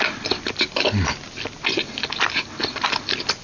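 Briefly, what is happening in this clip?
A person chewing firm block cheese, a dense run of wet mouth clicks and smacks.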